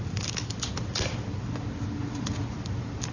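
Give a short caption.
Scissors snipping paper and tape, with rustling and tearing of paper between cuts: irregular sharp snips at no steady rhythm.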